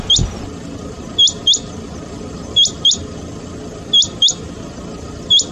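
Male rain quail calling: two quick, high, down-slurred whistled notes about a third of a second apart, the pair repeated five times at even intervals of about a second and a half.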